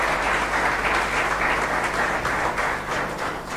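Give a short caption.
A congregation applauding.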